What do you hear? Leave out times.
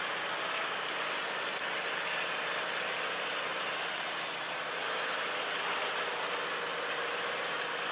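Toyota Land Cruiser 100 straining to climb out of a waterlogged ditch, its engine running under load and its wheels churning mud and water as traction slips.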